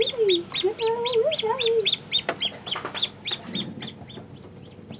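Newly hatched chicks peeping: a fast, even run of short high peeps, about five a second, fading out near the end. A low wavering voice-like sound runs under the first two seconds, and there is one sharp knock about halfway.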